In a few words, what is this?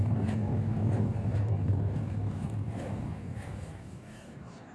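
bus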